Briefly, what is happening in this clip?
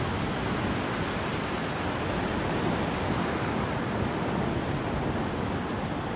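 Ocean surf breaking and washing up a sand beach: a steady rushing wash of water.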